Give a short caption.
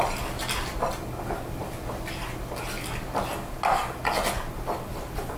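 Fingers rubbing butter into flour and sugar in a glass mixing bowl to make a crumb topping: faint rustling and scattered soft clicks, over a low steady hum.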